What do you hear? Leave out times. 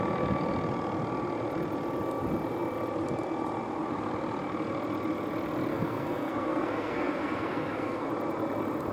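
MD 520N NOTAR helicopter running steadily off to the side: a constant high turbine whine over a low, even rumble.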